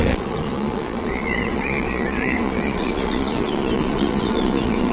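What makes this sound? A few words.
electric train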